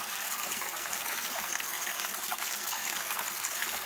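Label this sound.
sluice box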